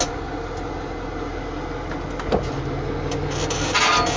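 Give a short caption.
Tow truck on the move, a quiet bed of vehicle noise with scattered faint clicks and rattles.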